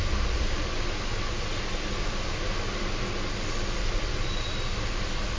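Steady rumbling hum of running fans in a room. A brief soft hiss comes a little past three seconds in.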